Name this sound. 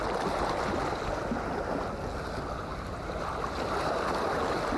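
waves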